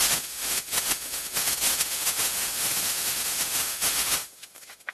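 Clear plastic wrapping being pulled off a milling machine and crumpled, a loud continuous crinkling and rustling that stops about four seconds in, leaving a few faint clicks.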